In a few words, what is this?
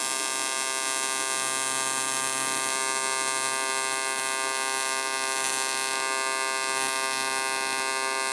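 TIG welding arc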